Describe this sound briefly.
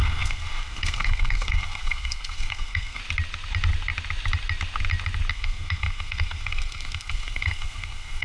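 Mountain bike ridden along a gravel singletrack: tyres crunching over loose stones and the bike rattling over bumps, with a steady low rumble of wind buffeting the helmet camera's microphone.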